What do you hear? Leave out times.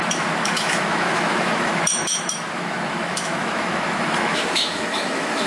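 A metal spoon clinks a few times against a small porcelain bowl while stirring a soy-sauce dressing, over a steady hiss.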